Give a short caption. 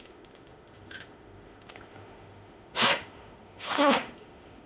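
Small metal parts and tools being handled during the repair of an electric iron: scattered clicks and clinks.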